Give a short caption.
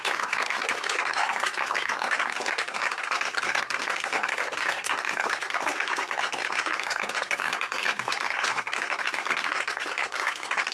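Audience applauding, many hands clapping in a steady, unbroken stream.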